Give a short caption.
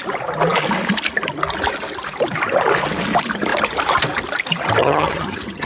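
Canoe being paddled: paddle strokes dipping and pulling through the water with water trickling and lapping along the hull.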